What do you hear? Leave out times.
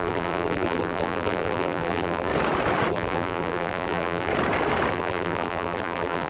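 Steady rush of a motorboat under way, its engine noise mixed with wind and water, with wind buffeting the microphone.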